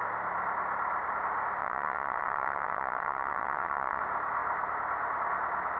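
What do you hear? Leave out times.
Cessna 152's four-cylinder Lycoming engine and propeller running at low power on the ground, heard from inside the cabin as a steady, muffled drone.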